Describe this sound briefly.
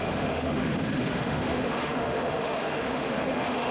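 Mitsubishi F-2 fighters taxiing past one after another, their single F110 turbofan engines running at taxi power: a steady jet rush with a high, even whine.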